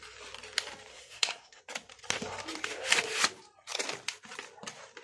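Plastic wrapping of a watercolour pencil pack crinkling and rustling as it is opened by hand, in several irregular bursts.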